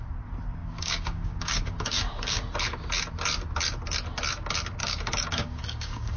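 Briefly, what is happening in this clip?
Socket ratchet wrench clicking as a 13 mm bolt is backed out of the shifter base.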